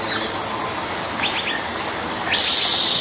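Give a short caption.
Forest insects.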